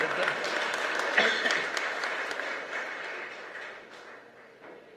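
Audience clapping, starting at once and then dying away over the last few seconds.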